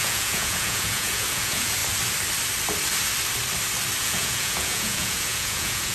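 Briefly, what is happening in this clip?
Tomato purée and chopped onions sizzling in a nonstick frying pan, a steady hiss that slowly eases off.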